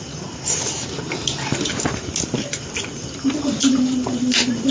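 Close-up eating sounds: wet chewing and lip smacks of rice with chicken gravy eaten by hand, with many short clicks. A low hum is held for about a second and a half near the end, and a sharp click about four and a half seconds in is the loudest sound.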